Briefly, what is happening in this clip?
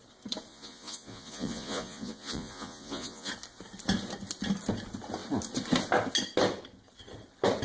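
Handling noise of a riding mower wheel, a rubber tyre on a steel rim, being worked by hand on a wooden workbench: irregular knocks, clatters and rubbing as the wheel is turned and flipped over.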